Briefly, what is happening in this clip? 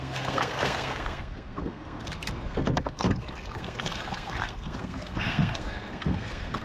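River water sloshing and splashing as a large snook is held and swished alongside a plastic kayak to revive it, in several separate surges.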